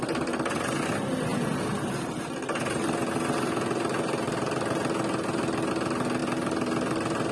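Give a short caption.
Miniature toy tractor's small electric motor running steadily with a fast buzzing pulse.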